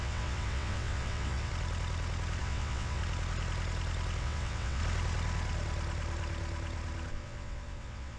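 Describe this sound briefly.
Cessna 150's Continental O-200 four-cylinder engine and propeller running at taxi idle, a steady hum.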